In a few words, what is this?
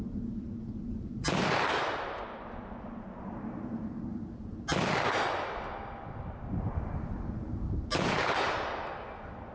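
pistol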